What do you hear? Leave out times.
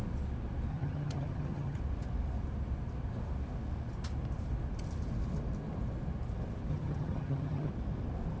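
Cabin noise inside a 700 series Shinkansen train as it runs.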